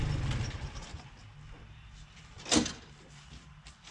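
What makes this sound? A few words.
excavator engine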